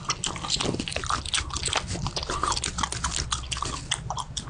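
A person chewing caffeinated mint gum with the mouth right at a clip-on microphone: a close, continuous run of wet, irregular clicks and smacks, several a second.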